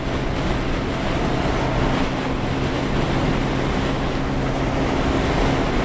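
Yamaha Fazer motorcycle engine running at a steady cruise on the highway, its even engine note under heavy wind noise on the microphone.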